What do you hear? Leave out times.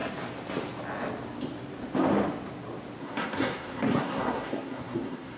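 Plastic front bumper cover being pushed and worked into place by hand, giving a handful of short, sharp plastic knocks and clicks.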